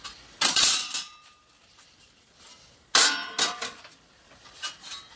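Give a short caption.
Thin brass and copper sheets and a metal tank frame being handled and set down, giving irregular clanks and clinks, some with a short ring.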